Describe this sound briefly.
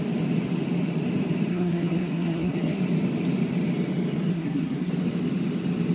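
Inside the cabin of a Boeing 737-500, the CFM56-3 turbofan engines and cabin air make a steady low hum at taxi power.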